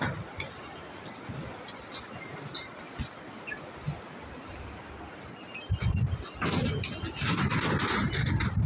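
Outdoor jungle-edge ambience: a steady high insect hiss with a few faint bird chirps. About five and a half seconds in, a louder low rumbling and knocking noise starts and lasts to the end, with a cluster of sharp clicks near the end.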